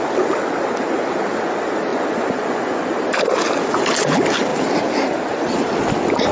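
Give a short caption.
River water running steadily past.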